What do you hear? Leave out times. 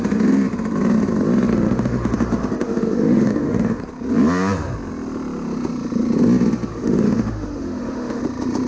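Enduro dirt bike engine riding a trail, the revs rising and falling over and over as the throttle is worked.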